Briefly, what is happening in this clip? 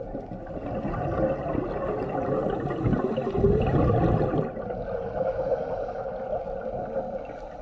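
Underwater sound of a scuba diver breathing through a regulator.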